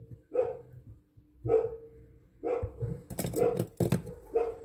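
A dog barking repeatedly, about one bark a second. A short patch of sharp clicks comes about three seconds in.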